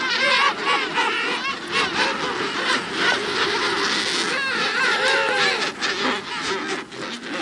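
Penguins calling in a colony: many overlapping warbling calls with wavering pitch, a few standing out more clearly around the middle.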